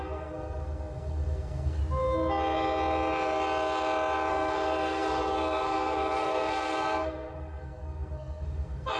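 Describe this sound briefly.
Diesel locomotive's multi-tone air horn sounding the grade-crossing signal, two long blasts, a short one and a final long one, over the low drone of its engine. After the last blast, the locomotive and its passenger cars roll past with a steady rumble and the clack of wheels over the rail joints.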